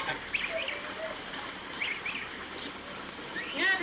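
Gosling peeping in short, high chirps, with a louder, lower call about four seconds in.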